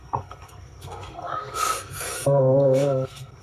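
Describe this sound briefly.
Breathy hissing as vapour is drawn from a vape and puffed out.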